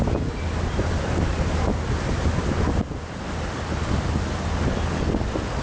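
Wind buffeting the microphone over open water, with a steady low rumble and the wash of waves; short gusty thumps come and go.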